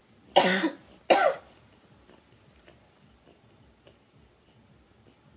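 Two coughs in quick succession, the first a little under half a second in and the second about half a second after it.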